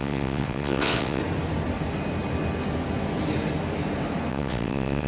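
Steady low machine hum, with one sharp click about half a second in as two small welded metal washers are set down on a hard surface.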